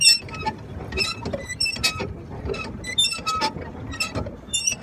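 Metal fittings of a small boat under way squeaking and creaking: many short, high squeaks in quick, irregular succession over a low rumble.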